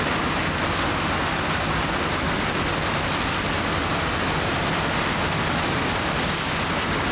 龍門沙灘, Huxi Township - At the beach
At the beach, sound of the Waves
Zoom H2n MS+XY